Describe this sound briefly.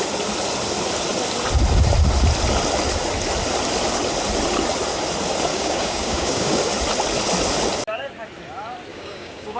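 Fast ebb-tide current rushing through a narrow mangrove creek in a steady churning rush of water, the outflow of a new-moon spring tide.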